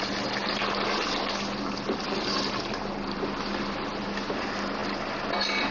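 Mutton curry simmering in an open pot with a steady hiss while it is stirred with a wooden spatula; a sharp clatter of the spatula against the pot just before five and a half seconds in.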